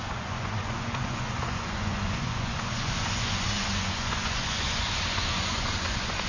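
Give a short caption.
Snowy city street ambience heard while walking: a steady low rumble of wind on the microphone under a haze of traffic noise.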